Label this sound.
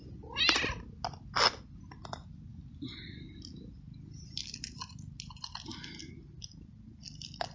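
cat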